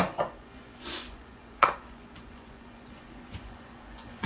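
Kitchenware being handled: a few sharp knocks of bowls and utensils on the counter, the loudest about one and a half seconds in and two more close together near the end, over a steady low hum.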